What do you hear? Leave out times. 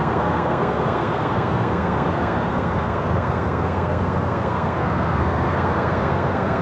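Steady, distant jet aircraft engine rumble that slowly grows quieter.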